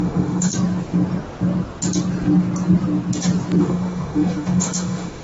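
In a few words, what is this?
computer clicks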